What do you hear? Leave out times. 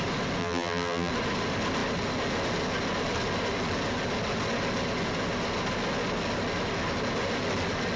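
Steady engine and running noise of the fire-patrol rail vehicle SHX 4033, picked up by a camera mounted on it as it travels along the track. A loud, unbroken sound with a few steady tones held throughout.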